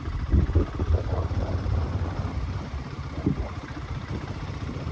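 Motorcycle engine idling and running slowly, a steady low rumble, with a few short knocks in the first second and again about three and a half seconds in.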